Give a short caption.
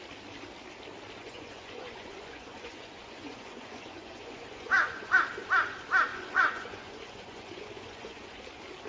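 A small stream trickling steadily, with a crow cawing in two quick series.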